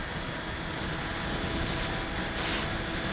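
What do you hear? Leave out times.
A HobbyKing Breeze FPV model plane's electric motor and propeller running at cruise, heard from on board as a steady whine over wind rush on the microphone.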